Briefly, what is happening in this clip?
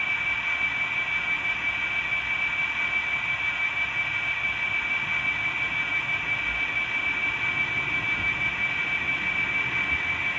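00 gauge model Class 66 locomotives running on the layout track: a steady high motor whine over an even hiss.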